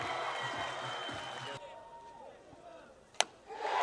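Ballpark crowd murmur with scattered voices, cutting to a quieter crowd about halfway through. Near the end comes a single sharp crack of a bat hitting the ball.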